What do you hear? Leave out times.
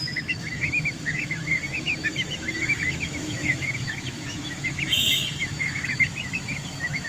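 A brood of chicks peeping continuously as they feed, many short high cheeps overlapping, with a low steady hum underneath.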